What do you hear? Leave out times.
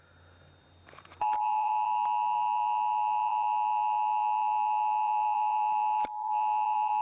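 Emergency Alert System alert on a television. Two short data bursts of the SAME header come first.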